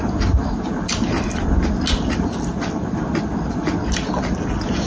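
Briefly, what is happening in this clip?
A person chewing food, with scattered small clicks and taps.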